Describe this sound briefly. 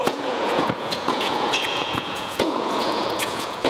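Tennis balls struck by rackets and bouncing on an indoor hard court.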